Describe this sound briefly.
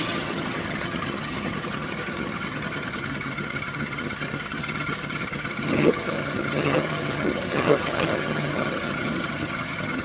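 1998 Johnson 9.9 hp two-stroke outboard running at low speed in a test barrel, its water churning.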